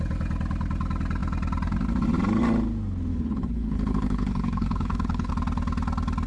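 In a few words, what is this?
car engine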